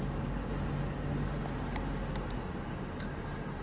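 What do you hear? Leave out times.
Steady car engine and road noise heard from inside a moving car's cabin, a low hum under an even rush.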